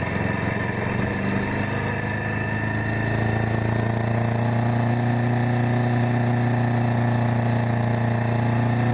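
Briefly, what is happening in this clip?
Motorcycle engine running on the move, recorded from a camera mounted on the bike, with a steady rush of wind and road noise.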